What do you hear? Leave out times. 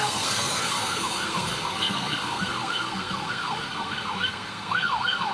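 Several emergency-vehicle sirens sounding at once, mixing slow rising and falling wails, a long falling tone and a rapid yelp.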